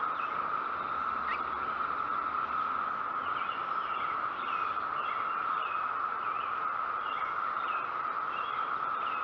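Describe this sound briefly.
Steady, unbroken drone of a chorus of 17-year periodical cicadas, with frequent short bird chirps over it.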